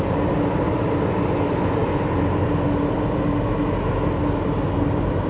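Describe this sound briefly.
A ship's diesel engine running steadily, a low drone with several steady hums layered over it.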